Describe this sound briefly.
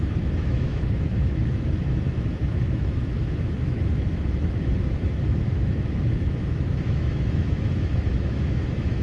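Cabin noise inside a Boeing 787-8 Dreamliner on approach to land: a steady, loud rumble of airflow and Rolls-Royce Trent 1000 engines, with faint steady tones above it.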